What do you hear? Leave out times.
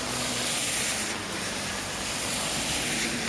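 Steady autumn rain hissing, mixed with wind noise on the microphone.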